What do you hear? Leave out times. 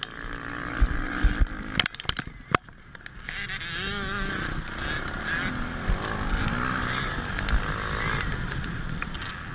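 A pack of petrol dirt bikes running and revving close by, their engine notes rising and falling, with wind and tyre-on-dirt noise.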